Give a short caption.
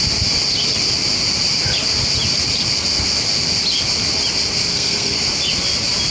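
Cicadas singing in a steady, unbroken high drone.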